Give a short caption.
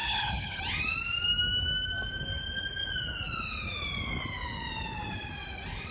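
Emergency vehicle siren sounding a slow wail.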